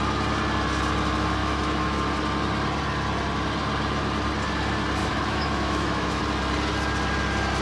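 Case 580 backhoe loader's diesel engine running steadily under light working load while the machine levels sand fill, heard from the cab.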